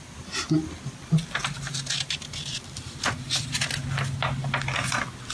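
Pages of a picture book being handled and turned: a faint run of small paper clicks and rustles, busiest as the page is turned.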